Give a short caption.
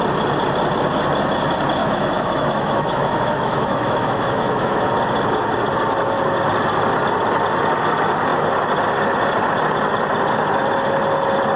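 Caterpillar 627E wheel tractor-scraper's diesel engine idling steadily, with a steady high whine running over the engine noise.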